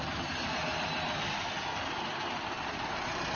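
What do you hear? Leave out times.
Diesel truck engine sound from a radio-controlled Scania tractor unit hauling a lowboy trailer. It idles, rises as the rig pulls away and eases back down, with a faint high whine from the drive rising and falling along with it, over a steady hiss.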